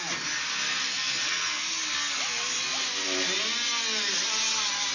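A shop power or air tool running steadily, giving a loud, even hiss without a break.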